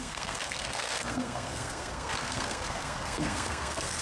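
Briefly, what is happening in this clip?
Gloved hands handling coils of blood sausage on a perforated stainless-steel steamer tray, with scattered soft knocks and clicks, over a steady background hiss and crackle of stall noise.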